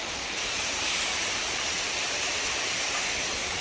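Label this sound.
waterfall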